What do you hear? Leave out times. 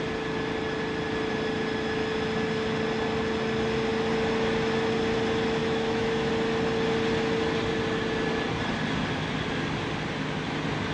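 Open-wheel race car's engine running at a steady pitch on track, heard onboard under a wash of wind and road noise.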